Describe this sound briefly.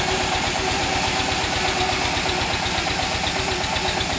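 Engine-driven band sawmill running, its blade sawing mango wood lengthwise into planks: a steady engine drone under the hiss of the saw in the cut.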